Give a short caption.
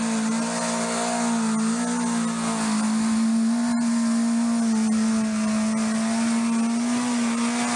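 Car engine held at high revs as a trial car works its way up a muddy slope.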